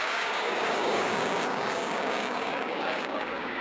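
Jet noise from a Dassault Rafale's twin Snecma M88-2 turbofans as the fighter flies its display, loud and steady throughout.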